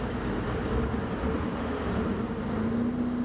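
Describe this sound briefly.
A WWII-era Marine LVT amphibious tractor's engine running steadily under way, a loud constant drone.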